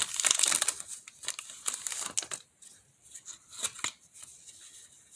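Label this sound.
booster pack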